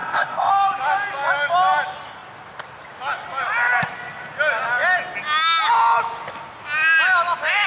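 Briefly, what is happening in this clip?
Shouts and calls from footballers on an Australian rules football field, short raised voices coming one after another with brief quieter gaps.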